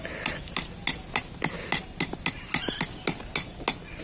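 A broad chopping blade striking packed sandy earth again and again, about three to four sharp chops a second at an even pace.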